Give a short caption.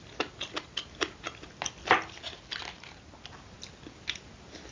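Close-miked chewing and biting of a person eating rice and fermented soybean stew, with many short wet clicks and smacks of the mouth.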